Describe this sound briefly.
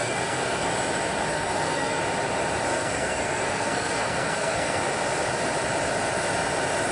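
Airbus jet airliner engines running steadily at low power: a loud, broad rush with a high whine.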